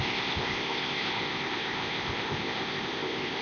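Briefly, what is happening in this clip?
Steady outdoor hiss of wind and flowing river water.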